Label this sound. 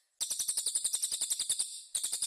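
songbird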